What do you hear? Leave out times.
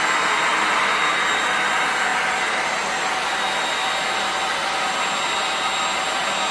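Handheld electric heat gun blowing steadily, its fan and hot-air rush with a faint high whine, swelling a little as it is moved over the resin.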